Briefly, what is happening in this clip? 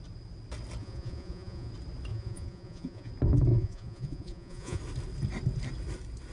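Metal spoon knocking, clinking and scraping against a stainless steel mixing bowl as cockles are tossed with seasoning, with a few sharp knocks.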